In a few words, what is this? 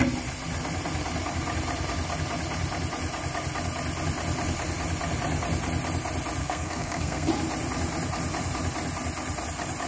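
sewing machine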